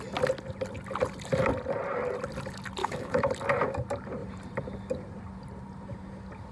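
Kayak paddle strokes: water splashing off the blade, with a few sharp knocks, the loudest about one and a half seconds in. The strokes stop a little past halfway, leaving only a faint steady hum.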